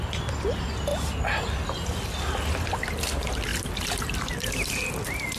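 Lake water splashing and dripping as a tench is slipped back into the water, then a wet landing net is lifted out with water pouring and trickling from its mesh.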